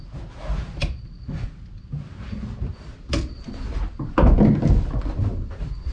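Clicks, knocks and rustling of hand work in a small room, with a sharp click about half a second in, another about three seconds in, and a louder knock about four seconds in.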